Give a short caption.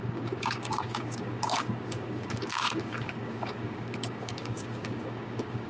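Thin Bible pages crackling and rustling as they are handled and turned: several short crisp crackles.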